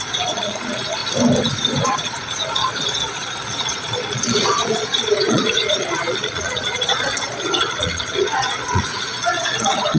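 Newborn baby sucking and swallowing fluid from an oral syringe: faint, irregular sucking sounds.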